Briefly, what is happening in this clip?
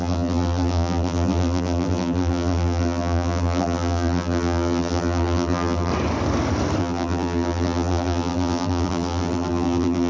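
A field of USAC Silver Crown race cars running on the dirt oval, their engines a loud, continuous drone.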